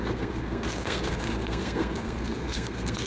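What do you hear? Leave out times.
Newspaper flower petals being scrunched and crimped by hand: an irregular run of small paper crackles and rustles.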